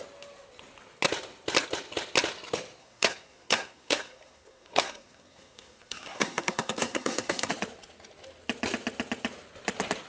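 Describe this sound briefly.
Paintball marker firing close by.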